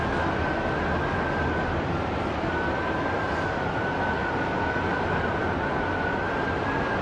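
Strong wind of about 80 km/h blowing hard: a loud, steady rush with a high whistle that wavers slightly in pitch throughout.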